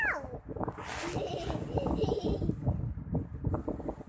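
Small plastic toy figures being handled and knocked together, with a short, high, meow-like squeal that rises and falls right at the start and a brief hiss about a second in.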